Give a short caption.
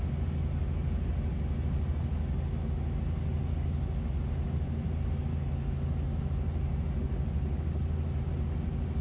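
Helicopter in flight heard from inside the cabin: a loud, steady low drone of engine and rotors with a few steady tones above it.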